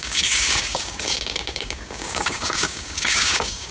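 Pages of a glossy paper booklet being turned by hand, rustling and flapping in several short bursts with small crisp clicks.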